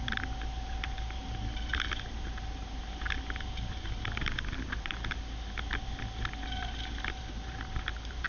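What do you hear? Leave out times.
Sound picked up underwater.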